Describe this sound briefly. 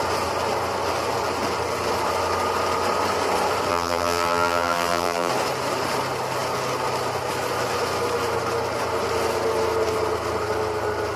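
Motorcycle cruising at highway speed, heard from a camera mounted on the bike: a steady engine drone with wind and road noise, its pitch shifting a little now and then.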